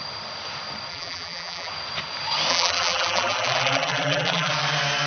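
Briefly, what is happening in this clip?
Hexacopter drone's six electric motors and propellers spinning at idle after arming.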